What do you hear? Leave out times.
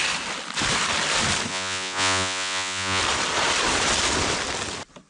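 Boots crunching through deep snow and a snow-covered plastic tarp rustling as it is dragged off a snowmobile.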